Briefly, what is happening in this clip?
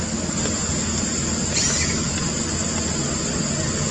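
Steady high-pitched insect drone over a constant outdoor background hiss.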